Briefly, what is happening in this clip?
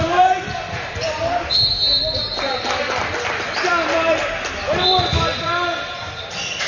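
Indoor basketball game on a hardwood gym court: the ball bouncing and players' and spectators' voices shouting and chattering in a large echoing hall.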